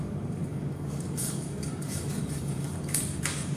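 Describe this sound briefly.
Scissors snipping through a paper sewing pattern.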